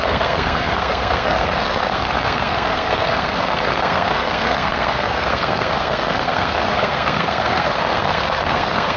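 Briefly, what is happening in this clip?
Steady rain falling, a dense even hiss with no let-up.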